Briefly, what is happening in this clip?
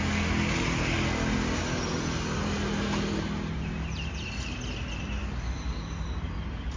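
Tabby cat meowing, over a steady low rumble, with a few short high chirps.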